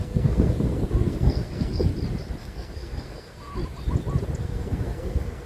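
Wind buffeting the microphone in uneven gusts, with a small bird giving a quick run of about a dozen high, slightly falling notes in the middle, about four a second.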